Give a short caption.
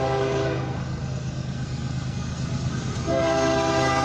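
Union Pacific diesel freight locomotive sounding its horn as it approaches a grade crossing.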